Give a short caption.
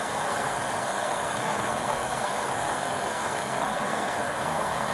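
Torch flame burning with a steady hiss, heating powdered enamel on copper from below to fuse it.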